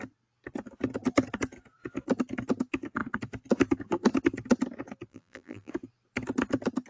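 Fast typing on a computer keyboard: a quick run of key clicks, a single click first, then a long continuous stretch with a brief pause near the end before more keystrokes.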